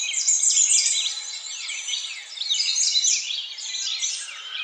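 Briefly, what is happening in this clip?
A dense chorus of many small birds chirping and twittering without a break, thin-sounding with no low end.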